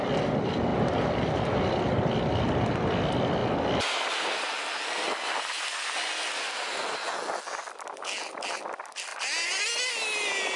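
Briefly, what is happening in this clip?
Gas leaf blower's small engine running, forcing air into a wood fire in a fire-brick forge.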